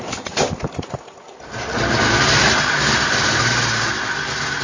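A small engine: a quick run of sharp knocks for about a second and a half, then the engine catches and runs steadily with a high whine.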